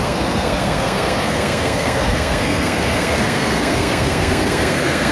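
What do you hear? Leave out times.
High, muddy mountain river rushing over boulders and a small waterfall: a steady, churning rush of water.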